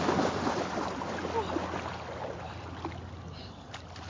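Water splashing as two people wade quickly into a very cold lake, fading as they get deeper.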